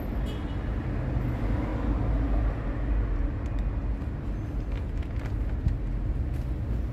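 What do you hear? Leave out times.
Steady rumble of road traffic.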